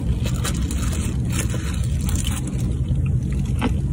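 A person chewing a mouthful of rice and fish, with soft irregular mouth clicks and small crunches, over a faint low steady hum.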